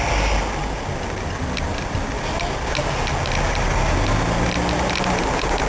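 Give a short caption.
Street traffic heard from a bicycle: engines of the cars and the bus running close by in slow traffic, a steady low rumble.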